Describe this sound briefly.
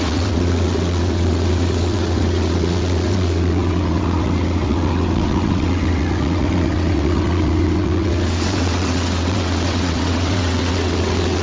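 Toyota Land Cruiser 80 engine running steadily as the truck drives off-road.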